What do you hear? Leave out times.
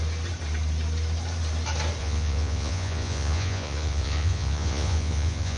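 Excavator demolishing a collapsed concrete building: its diesel engine runs with a steady low drone, with a few faint knocks of breaking concrete and falling rubble.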